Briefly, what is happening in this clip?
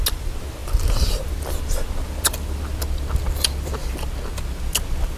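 People eating: chewing, with scattered sharp clicks and a few low thumps.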